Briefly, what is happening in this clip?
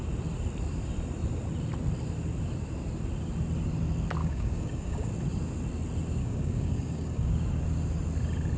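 Steady high-pitched drone of summer insects with a faster pulsing chirp beneath it, over the low rush of shallow river water.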